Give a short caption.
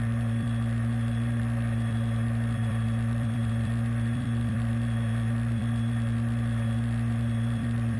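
SuperTigre nitro glow engine of an Aquacraft R/C airboat running, with its propeller, loud and close at one steady speed throughout.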